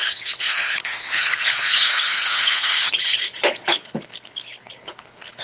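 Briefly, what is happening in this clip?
Cockatiel chicks giving hissing begging calls while being hand-fed with soft food, in long stretches broken by short pauses.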